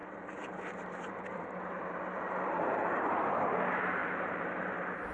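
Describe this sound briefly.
A vehicle passing on the road.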